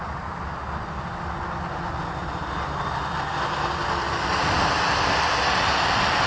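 Small quadcopter's electric motors and propellers whirring, growing steadily louder as it comes in close overhead, with a low wind rumble on the microphone beneath.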